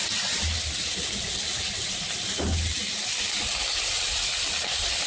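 Onions and green chilli frying in oil in a steel kadai, a steady sizzle, with a few light knocks, a steel ladle against the pan as stirring begins near the end.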